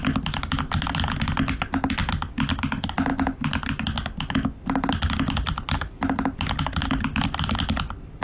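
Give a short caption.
Fast, continuous typing on a FEKER68 mechanical keyboard with lubed Holy Panda-style tactile switches (Huano Iceblue stems and springs in Gateron housings) under Olivia-clone keycaps.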